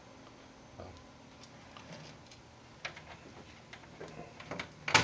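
Light, scattered clicks and taps from hands working on a fire alarm control panel's hinged metal front cover and key-lock switch, with one sharper clack about four and a half seconds in.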